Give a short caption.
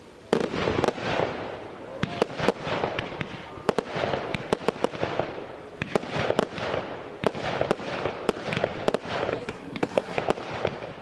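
Aerial fireworks display going off in a rapid, near-continuous barrage of launches, bangs and crackles.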